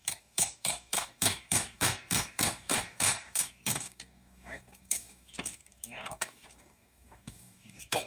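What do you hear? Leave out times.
Hammer striking a five-in-one tool wedged up under a siding board to shear the nails holding it.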